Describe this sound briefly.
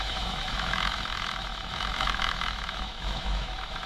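A motorcycle riding on a rain-wet road, heard through a handlebar camera: steady wind and road noise with tyre hiss and the engine underneath.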